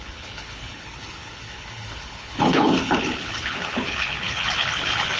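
Chopped tomatoes going into hot oil and browned onions in a non-stick kadai: a sudden thump nearly two and a half seconds in, a few smaller knocks, then a frying sizzle that builds steadily.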